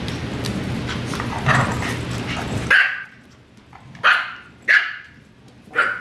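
Yorkshire terrier puppies and an Australian cattle dog barking and yipping in play: about five short, high barks, the loudest about two and a half seconds in.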